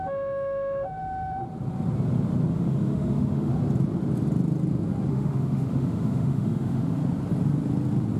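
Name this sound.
level crossing alarm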